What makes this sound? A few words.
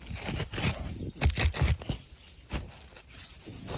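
digging soil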